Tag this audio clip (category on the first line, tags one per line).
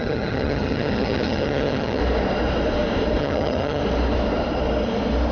Sound effects > Vehicles
Finland
Public-transport
Tram